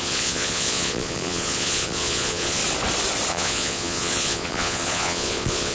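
Bare hands rubbing and smoothing wet cement render on the curved wall of a small dug-in pool, giving a scraping hiss in repeated strokes. There is one soft knock near the end.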